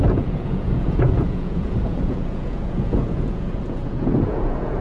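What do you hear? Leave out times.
Automatic car wash heard from inside the car.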